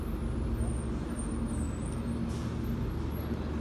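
Single-decker Dennis Dart bus's diesel engine running as the bus pulls slowly round a corner, a steady low drone, with a short hiss about two and a half seconds in.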